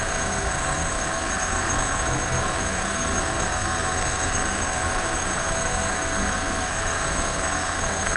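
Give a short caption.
Steady electrical whine and hiss of the recording's background noise: several constant high tones over an even hiss.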